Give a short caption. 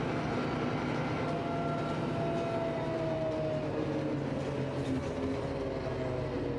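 Heuliez GX 317 diesel city bus heard from inside the cabin while under way.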